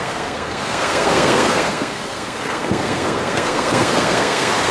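Ocean surf breaking and washing up the beach, a steady rush that swells louder about a second in, with some wind on the microphone.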